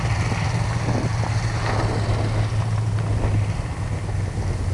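Snowmobile engine running with a steady low hum, which eases slightly near the end.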